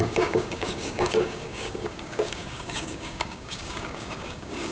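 Plastic sun hood being pressed onto a 7-inch camera monitor, its clip tabs snapping into the monitor's housing: a quick run of sharp plastic clicks and knocks in the first second and a half, then a few faint ticks of handling.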